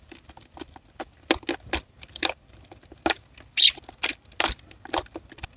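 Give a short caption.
Eurasian tree sparrows pecking and cracking sunflower seeds on a wooden feeder tray: many sharp taps and crunches throughout.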